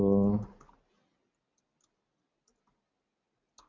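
A short held 'uh' from a voice near the start, then a few faint, scattered computer keyboard clicks as a password is typed.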